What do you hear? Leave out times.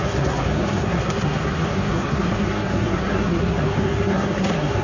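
Steady low hum and rushing noise of a large aluminium pot of chicken broth heating on the stove, coming up to the boil.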